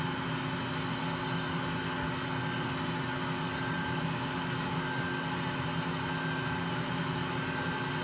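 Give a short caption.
Bee vacuum running steadily, its hose drawing honey bees off the inside of a hollow column.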